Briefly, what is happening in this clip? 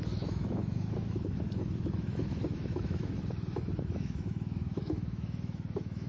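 Motorcycle engine running steadily while riding, with scattered short knocks and rattles over it.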